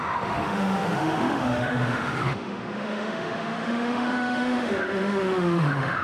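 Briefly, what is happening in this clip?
Racing go-kart engines revving hard, the pitch climbing and dropping again and again as the karts accelerate and lift through the corners, with more than one engine heard at once.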